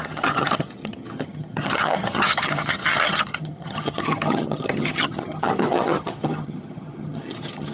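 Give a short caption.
Foil wrappers of baseball card packs crinkling and rustling in irregular bursts as the packs are handled and stacked.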